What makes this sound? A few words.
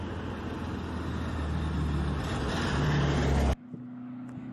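vehicle engine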